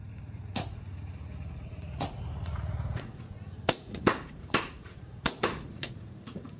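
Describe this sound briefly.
Sledgehammer striking red-hot axle steel on an anvil as it is hand-forged into an axe head: sharp metallic blows at an uneven pace, some in quick pairs.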